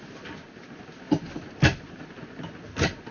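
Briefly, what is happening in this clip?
Scattered knocks, thuds and clatters of cupboard and refrigerator doors and household items being handled in a small room.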